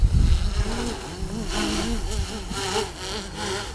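DJI Inspire 1 quadcopter's motors and propellers buzzing as it manoeuvres in flight, the pitch rising and falling repeatedly as the motors change speed.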